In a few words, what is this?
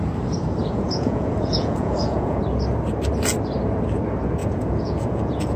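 ambience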